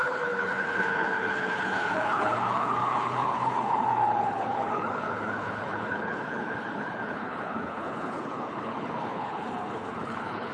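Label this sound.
fire engine siren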